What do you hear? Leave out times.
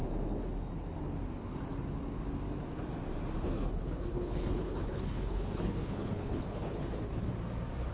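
Road traffic heard from a moving bicycle.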